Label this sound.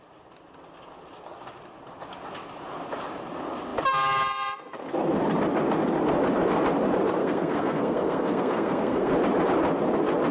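train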